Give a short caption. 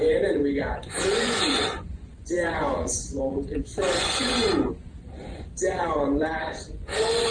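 A man breathing hard through a set of one-arm dumbbell raises.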